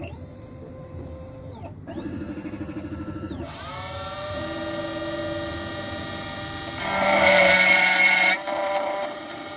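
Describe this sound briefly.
Sec-9 computerized key-cutting machine milling a high-security key blank: a steady whine from its spindle and end-mill cutter, with several louder stretches of cutting.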